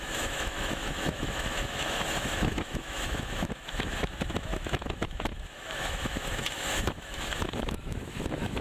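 Strong wind buffeting the microphone over the steady drone of a motorboat's engine and its churning wake, with gusty swells in the rush.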